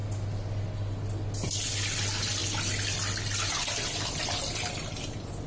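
Water poured into a stainless steel bowl over a whole raw chicken, splashing and filling it for a salt brine. The pour starts about one and a half seconds in and trails off near the end.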